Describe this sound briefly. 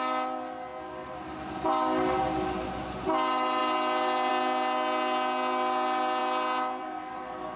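Diesel locomotive's air horn sounding a chord.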